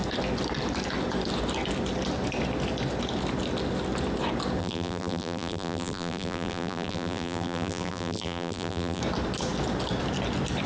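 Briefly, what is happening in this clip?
Mini whoodle licking and smacking its lips and jaws on a sticky mouthful of peanut butter: irregular wet clicks and smacks throughout.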